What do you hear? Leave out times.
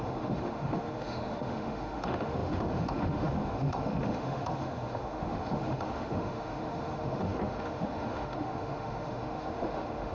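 Open safari vehicle's engine running slowly over very uneven ground: a steady drone with many scattered sharp knocks and clicks as the vehicle jolts.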